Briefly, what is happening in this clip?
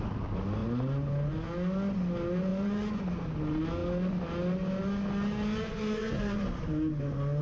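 Volvo drift car's engine heard from inside the cabin, revving hard and easing off over and over as it is driven around the track. Its pitch climbs, drops away sharply several times, and climbs again.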